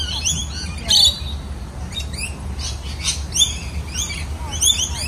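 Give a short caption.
Birds chirping, many short high calls in quick series throughout, over a faint low steady rumble.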